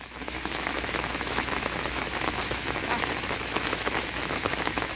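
Rain falling steadily, with many separate drop taps close by; it grows a little louder about half a second in.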